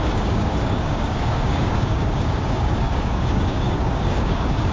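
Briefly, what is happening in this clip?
A car driving along the road, its engine and tyres making a steady, even rumble of road noise.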